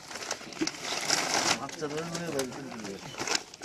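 Indistinct voices of people talking nearby, with crinkling and rustling of plastic carrier bags being handed over.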